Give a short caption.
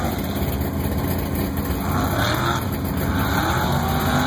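Mega truck's big engine racing under hard throttle, its pitch climbing and dropping again and again as it powers across the dirt course.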